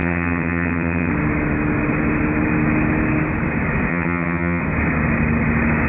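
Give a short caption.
Steady road and engine noise inside a car's cabin while it cruises along a highway: tyre rumble on asphalt with a low engine hum.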